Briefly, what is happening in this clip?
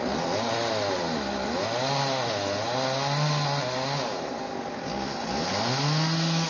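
Two-stroke Stihl chainsaw cutting into a large, dry tamarind log. The engine note rises and sags over and over as the chain loads up in the wood, and it drops sharply a few times before picking up again.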